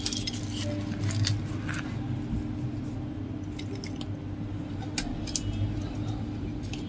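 An iPhone 14 Pro being handled and turned over on a repair bench: scattered light clicks and taps of its glass and metal frame against fingers and the mat, over a steady low hum.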